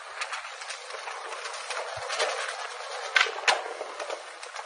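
Skateboard wheels rolling on smooth stone pavement with a steady hiss. A few sharp clicks come from the board, two of them close together a little after three seconds in.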